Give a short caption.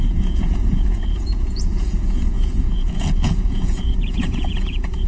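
Car driving slowly on a rough dirt forest track, heard from inside the cabin.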